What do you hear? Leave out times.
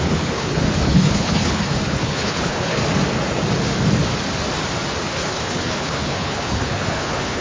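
Thunderstorm.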